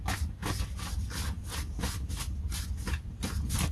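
A tarot deck being shuffled by hand: short rasping strokes of cards sliding against each other, about three a second, faint, with the strongest stroke near the end.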